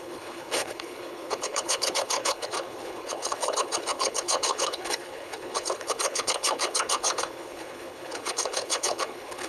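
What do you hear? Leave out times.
An animal scratching and digging inside a wall.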